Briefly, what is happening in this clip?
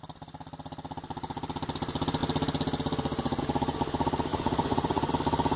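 SSR 125cc pit bike's single-cylinder four-stroke engine running on a freshly cleaned carburettor and new spark plug.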